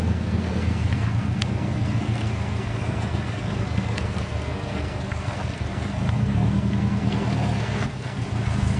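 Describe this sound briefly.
Subaru WRX's turbocharged flat-four engine idling with a steady low rumble that swells slightly a few times.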